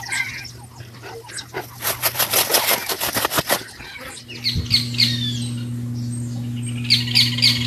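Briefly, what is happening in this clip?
Tall grass rustling and swishing against someone pushing through it on foot.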